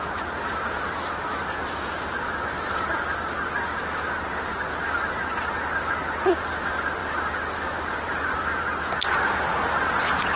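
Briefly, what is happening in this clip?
A steady, distant chatter of bird calls.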